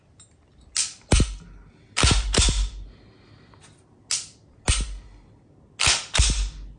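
Pistol slide on a Glock 19-pattern build racked back and let fly forward about four times, each cycle a pair of sharp metallic clacks. The slide cycles freely when racked fully and quickly.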